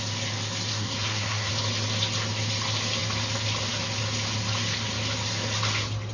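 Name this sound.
water tap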